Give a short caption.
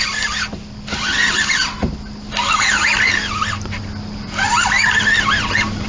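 Baitcasting reel being cranked in bursts while fighting a hooked bass, its gears whirring in rising and falling pitch, over a faint steady low hum.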